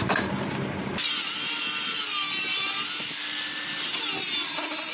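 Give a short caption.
Handheld angle grinder cutting through the rusted sheet-steel fan cover of an old three-phase electric motor. The pitch wavers as the disc bites into the metal.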